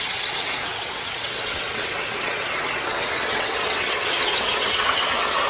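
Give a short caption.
Titanium Cut 45 air plasma torch on a Langmuir Systems CrossFire CNC table cutting sheet metal: a steady, high-pitched hiss of the plasma arc.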